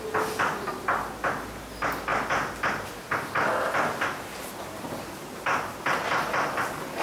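Chalk writing on a chalkboard: quick runs of short taps and scratches as symbols are written, in four groups with short pauses between them.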